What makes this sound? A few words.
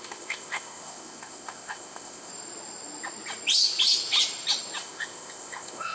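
birds and insects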